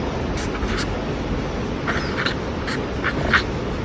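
Felt-tip marker writing on paper: a few short, faint squeaky strokes spread over a few seconds.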